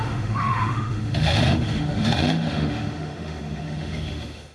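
Car engine running and revving, with a tire squeal about half a second in and two loud rushes of noise soon after, then fading out near the end.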